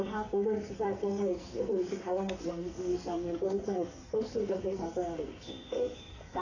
Lo-Sheng Sanatorium, Department of Health, Executive Yuan, Taiwan - Press conference
Taiwan's renowned director and choreographer for the Lo-Sheng Sanatorium incident to the government protests, Sony ECM-MS907, Sony Hi-MD MZ-RH1